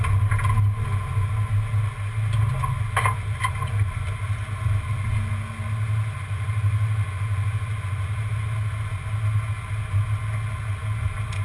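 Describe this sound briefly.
A 1994 Ford Bronco driving slowly off-road, heard from under the truck: a steady low drone of engine and drivetrain, with a few sharp knocks scattered through, from stones or the front suspension.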